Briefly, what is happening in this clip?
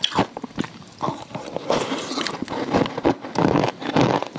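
Close-miked crunching and chewing of ice mixed with passion fruit pulp.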